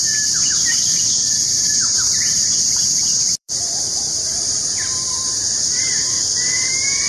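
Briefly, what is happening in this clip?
A steady, high-pitched insect chorus with scattered short bird chirps and calls.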